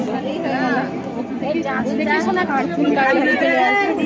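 Chatter of several people talking over one another in a crowd.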